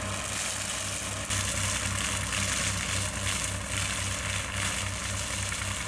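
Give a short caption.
Tractor engine running while driving a towed flail mulcher that chops down tobacco plants.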